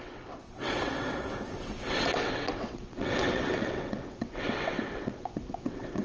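Motor oil pouring from a plastic quart bottle through a funnel into an outboard's oil fill: faint glugging in about four spells with short breaks as air gulps back into the bottle.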